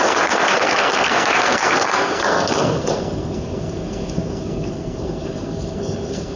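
Audience applauding, the clapping dying away about two and a half seconds in and leaving a steady hum with a faint drone.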